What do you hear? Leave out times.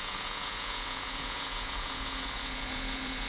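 Bosch EasyPump cordless mini compressor running steadily with a high whine, pumping air into a rugby ball as the pressure builds.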